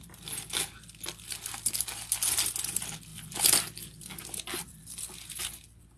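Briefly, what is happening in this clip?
Tangled necklaces being handled and pulled apart: irregular rustling and crinkling with scattered small clicks.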